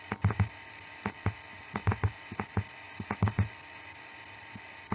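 A stylus tapping and clicking on a tablet as figures are hand-written: irregular sharp clicks, often in quick pairs, with a pause of about a second and a half near the end.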